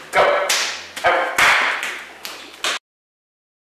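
A run of about six loud, short vocal calls, each starting sharply and dying away, ending abruptly about three seconds in, after which there is silence.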